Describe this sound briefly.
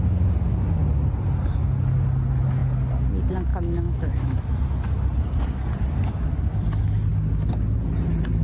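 Car engine idling close by, a low steady hum that shifts slightly in pitch.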